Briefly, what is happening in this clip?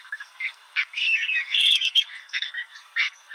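A flock of birds calling all at once: a dense, unbroken chatter of short, rapid, overlapping high calls.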